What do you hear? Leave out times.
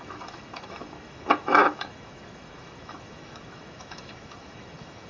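Metal square being set against a miter saw's table and fence.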